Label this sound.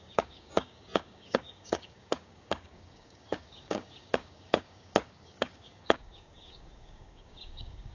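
hand saw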